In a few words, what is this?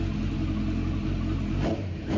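motorcycle engine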